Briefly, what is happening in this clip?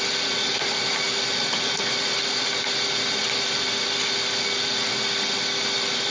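Scattered, irregular mouse clicks over a steady electrical hum from a computer.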